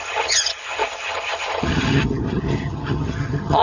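Rustling of long grass underfoot with wind on the microphone, with a few high chirping calls in the first second. A woman's voice calls out loudly just before the end.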